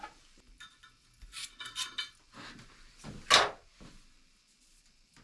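Metal parts being handled: scattered clicks, a short ringing metallic clatter about one and a half seconds in, then one loud knock about three and a half seconds in.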